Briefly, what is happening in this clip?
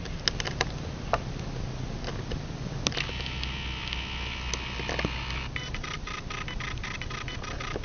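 Clicks and scrapes of a thin metal tool picking barnacles off a small sea turtle's shell, over a steady low hum.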